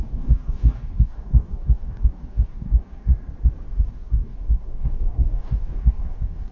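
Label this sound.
thumping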